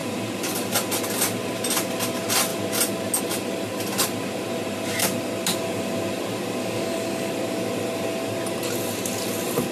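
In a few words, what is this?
tap water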